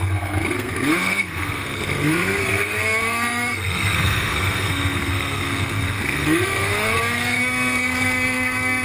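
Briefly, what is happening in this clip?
Racing quad's engine heard from an onboard camera, repeatedly revving up in rising sweeps through the gears and dropping back for corners, with a stretch held at high revs along a straight. A steady rush of wind runs underneath.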